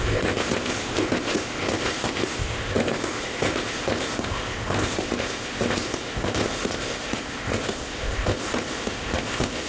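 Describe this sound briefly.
A 260-shot firework cake firing in rapid succession, a fast string of bangs and pops from shots bursting overhead.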